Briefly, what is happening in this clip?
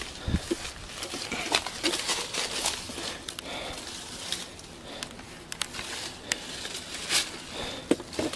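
Footsteps scrambling uphill through dense brush, with leaves rustling and twigs and dry stems cracking and crunching in irregular snaps.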